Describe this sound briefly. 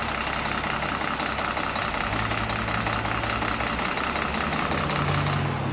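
SamTrans transit bus running steadily at the curb.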